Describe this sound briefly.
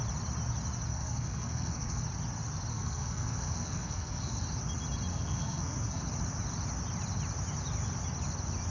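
Steady chorus of insects singing in a high, finely pulsing trill, over a low background rumble.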